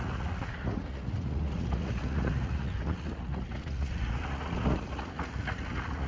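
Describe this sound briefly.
Wind buffeting the microphone of a mountain bike's camera during a fast downhill singletrack run, over the rumble of knobby tyres rolling on dry dirt, with scattered knocks and rattles from the bike over bumps. The rush swells and eases as speed changes.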